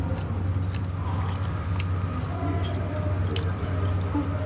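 A person chewing food with a few small wet clicks from the mouth, over a steady low hum.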